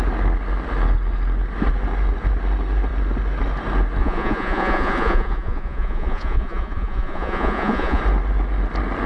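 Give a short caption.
Wind buffeting a head-mounted action camera's microphone, mixed with the steady noise of an alpine slide sled running fast down its track.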